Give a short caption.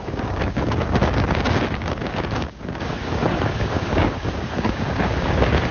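Hurricane-force wind gusting hard across the microphone, with driving rain. The wind noise eases for a moment a few times and surges back.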